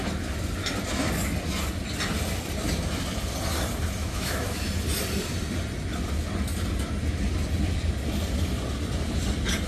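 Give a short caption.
Freight train of tank cars and covered hoppers rolling past close by: a steady low rumble of wheels on rail, with clicks and clanks as the wheels cross rail joints.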